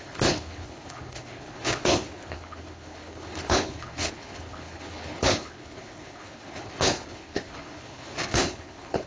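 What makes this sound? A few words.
sledgehammer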